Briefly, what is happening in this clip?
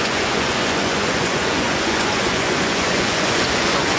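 Shallow floodwater rushing steadily over a road and its edge, a continuous wash of running water.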